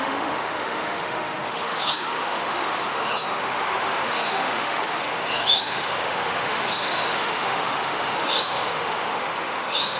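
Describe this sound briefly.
Coconut lorikeet calling.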